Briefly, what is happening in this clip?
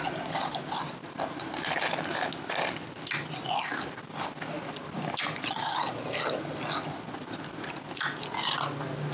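A person biting and chewing soft Igloo ice, crisp crunches coming in irregular clusters with short pauses between bites.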